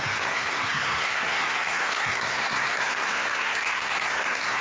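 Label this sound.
applause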